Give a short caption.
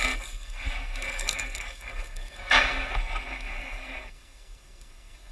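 Fishing reel cranked in spurts while bringing in a hooked fish, its gears whirring with short pauses between turns.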